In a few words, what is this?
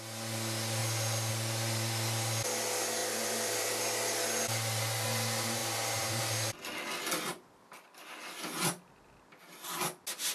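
sander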